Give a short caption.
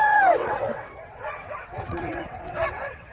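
A pack of husky sled dogs barking, yipping and howling in excitement.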